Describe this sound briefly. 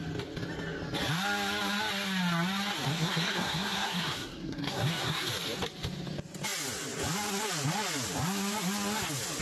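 Chainsaw engine revving up and down as it cuts a branch, dropping back to a steady idle in between.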